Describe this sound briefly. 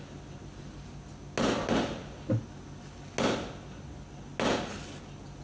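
Fireworks bursting.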